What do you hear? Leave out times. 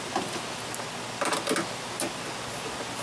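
A few light knocks and clicks from hands working at a bare car door and its removed panel.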